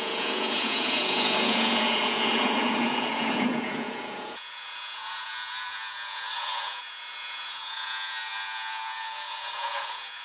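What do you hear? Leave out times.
A 5/8 bowl gouge taking rough hollowing cuts inside a wooden bowl spinning on a wood lathe.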